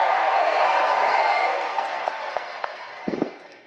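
A large audience applauding and cheering, the sound dying away over the last second or so.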